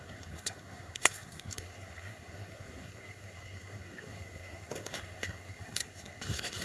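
Metal cookware being set down on a campfire's coals and wood: a clank right at the start, a sharp knock about a second in, and a few lighter clicks later. A rustling hiss comes in near the end, over a steady low rush of flowing water.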